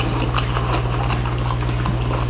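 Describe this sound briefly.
Close-up chewing of food: soft wet mouth clicks.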